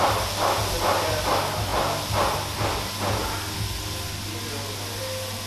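Kadayıf machine running as its heated griddle turns under the batter dispenser: a steady hum and hiss, with a rhythmic knock about two or three times a second that pauses for a couple of seconds past the middle and then resumes.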